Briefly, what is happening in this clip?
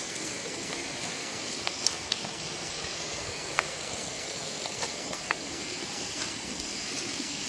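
A small hillside stream flowing after rain: a steady rush of running water, with a few scattered sharp clicks.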